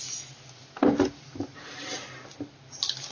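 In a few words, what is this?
packaging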